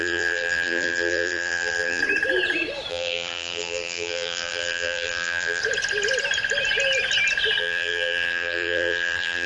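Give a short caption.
A chorus of wild animal calls.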